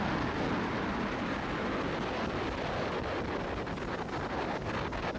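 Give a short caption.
Wind rushing over the microphone on a rigid inflatable speed boat under way, with the engine and water running past the hull underneath.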